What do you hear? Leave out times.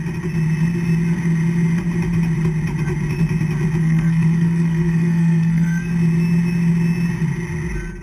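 NASCAR stock-car V8 engine heard from inside the cockpit, running at low revs while the car rolls slowly, with small blips in pitch.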